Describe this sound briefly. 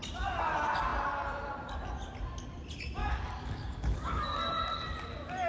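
Indoor volleyball rally: players' shouted calls, sharp slaps of the ball being hit and landing, and short high squeaks of shoes on the wooden floor, all echoing in a large gym.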